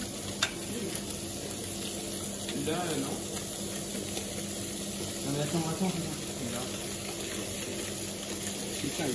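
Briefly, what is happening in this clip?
Steady professional-kitchen background noise: an even hiss with a low hum, a few light clicks of utensils against metal and plate, and faint voices.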